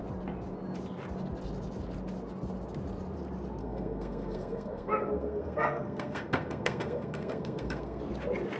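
Background animal calls: a few short calls about halfway through and again near the end, over a steady low hum. Between them comes a run of light clicks as a plastic plant pot is handled on a metal dish.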